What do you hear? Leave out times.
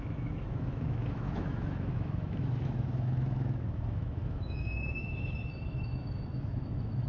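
City street traffic: a steady low engine rumble from vehicles, with indistinct voices of people in the background.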